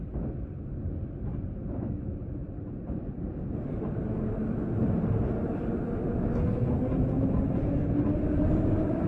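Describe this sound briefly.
Moscow metro train running from the inside of a car. The traction motors whine rising in pitch as it pulls away, it runs on more quietly with track noise.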